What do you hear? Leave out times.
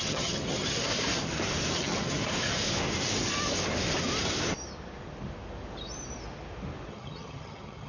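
Narrow-gauge W.G. Bagnall 0-6-2T steam tank engine hissing loudly with steam from its cylinders.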